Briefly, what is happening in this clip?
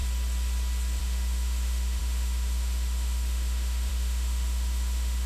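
Steady low electrical mains hum with an even hiss and faint steady higher tones, unchanging throughout: the background noise of the audio recording, with no other sound.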